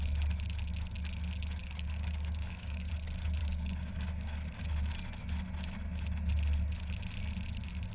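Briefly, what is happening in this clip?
Mazda MX-5 Miata driving with the top down: engine running under steady wind and road noise, with a low rumble that swells and fades.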